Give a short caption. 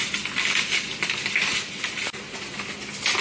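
Paper seasoning packets crinkling as they are torn and shaken out over a pot of soup, with a metal spoon scraping and clinking against the pot in between. The sounds come in scattered bursts.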